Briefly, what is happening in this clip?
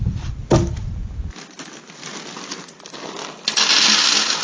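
A plastic zip-lock bag crinkles as dry dog kibble is poured and shaken from it into a plastic bowl, with many small rattling clicks.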